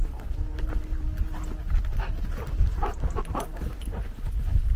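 A giant schnauzer breathing and moving close to the microphone, with quick, short, repeated sounds clustered in the middle, over footsteps on a dirt trail. Wind rumbles low on the microphone throughout.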